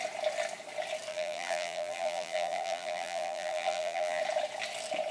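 Stir-Plate 3000 magnetic stirrer running at full speed: a steady hum with the rushing, swirling sound of water spun into a deep vortex in a glass jar. The stir bar is still holding on at this speed and has not been thrown.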